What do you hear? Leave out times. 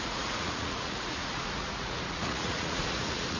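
Turbulent river whitewater rushing past a rocky bank, a steady, even rush of water.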